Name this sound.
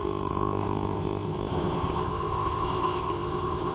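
dirt bike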